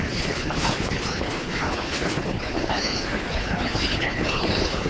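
Outdoor ambience of many birds chirping, with short rapid calls scattered throughout over a steady background rush.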